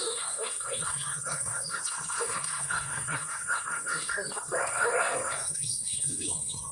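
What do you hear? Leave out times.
Chickens clucking and small birds chirping, the chirps quick falling notes repeated many times over, over a steady high-pitched hiss.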